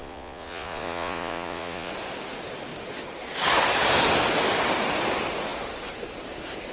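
Small waves breaking on a sandy beach. A bigger wave crashes about halfway through and washes out over the next couple of seconds.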